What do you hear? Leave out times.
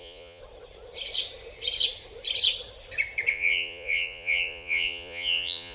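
Wild birds singing, with a stream of short, repeated chirping phrases.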